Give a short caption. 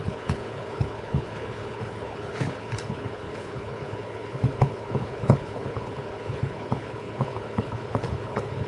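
Scattered small clicks and taps of wires and a screwdriver being worked onto the screw terminals of a heavy-duty toggle switch, over a steady background hum.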